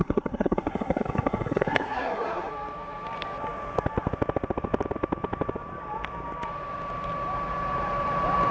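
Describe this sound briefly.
An Indian Railways WDM-class diesel locomotive approaches and passes close by.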